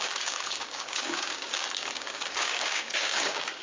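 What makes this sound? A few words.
plastic bag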